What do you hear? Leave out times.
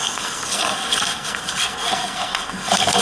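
A paper envelope rustling and scraping as it is pushed into a roadside mailbox, with a few clicks along the way.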